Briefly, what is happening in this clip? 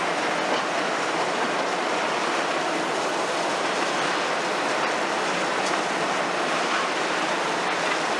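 Liebherr R960 demolition excavator working concrete and rebar: its diesel engine under load and the tool crunching and scraping make a dense, continuous din. Faint high metallic squeals come through a few times.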